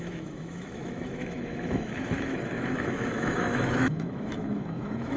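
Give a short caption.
Traxxas TRX4 RC crawler driving off-road: the 550 brushed motor and gearbox whine rising and falling with the throttle.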